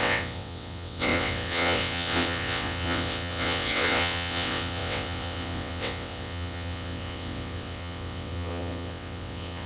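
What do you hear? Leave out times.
A metal spatula clanking and scraping against a metal kadhai as onions and tomatoes fry and sizzle in oil.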